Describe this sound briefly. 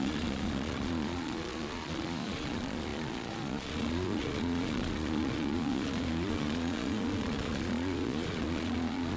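Off-road motorcycle engine.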